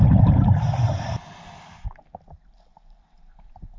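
Scuba diver's exhaled bubbles from the regulator rushing past the underwater camera for about a second and a half, then the underwater sound drops to a much quieter level with faint scattered ticks.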